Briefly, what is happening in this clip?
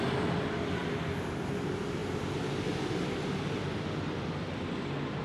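Steady street traffic noise: the continuous wash of vehicles running by, with a faint engine hum under it.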